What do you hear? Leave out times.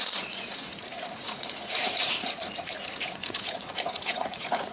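Dog eating a chopped meat mix from a glass dish: wet chewing and licking, with teeth and muzzle clicking against the glass and a few louder knocks.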